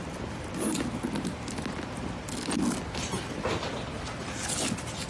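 Handling noise from a canvas handbag being opened and moved about on paper: scattered rustles and scuffs, with a few light sharp clicks.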